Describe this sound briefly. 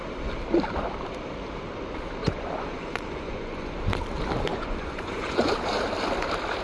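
Kayak paddle strokes splashing and river water rushing and slapping against the hull, close to the microphone.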